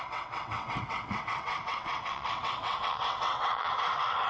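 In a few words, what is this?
model train sound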